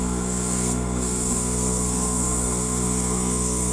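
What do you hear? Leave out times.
Airbrush compressor humming steadily while the airbrush sprays with a high air hiss.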